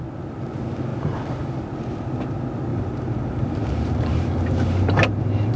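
Engine and road noise heard from inside a car's cabin, building steadily as the vehicle accelerates, with the low engine note growing stronger in the second half.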